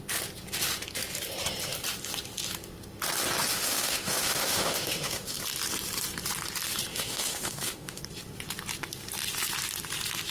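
Plastic bags crinkling as a handful of small zip bags of diamond-painting drills is picked through and gathered. The rustling comes in irregular bursts and is loudest from about three to four and a half seconds in.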